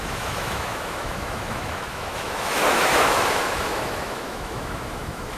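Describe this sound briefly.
Sea surf breaking and washing up a stony beach.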